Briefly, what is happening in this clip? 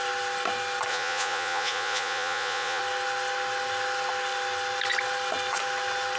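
Sparse soft knocks and taps as a hollowed Hokkaido pumpkin half is filled by hand with couscous and minced meat on a wooden board.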